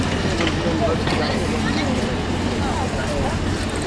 Marocco, Essaouira, port, fishermen, boat